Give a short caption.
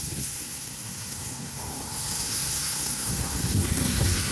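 Chicken breasts sizzling on grill grates over a small Weber charcoal kettle grill: a steady hiss.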